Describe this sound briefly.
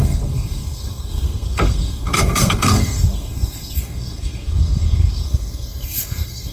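Car body and door handling on a 1957 Chevrolet Bel Air.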